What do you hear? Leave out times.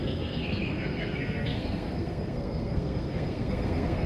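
Outdoor ambience.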